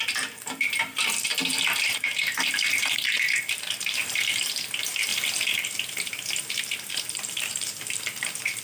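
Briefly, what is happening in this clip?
Stuffed tofu (tahu aci) deep-frying in hot oil in a wok: a dense sizzle and crackle of bubbling oil.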